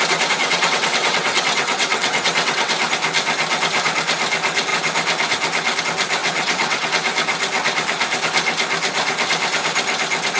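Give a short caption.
Ricoma multi-needle embroidery machine stitching a monogram into a stuffed animal, run near full speed at about 1,000 stitches per minute: a fast, even, steady rattle of needle strokes.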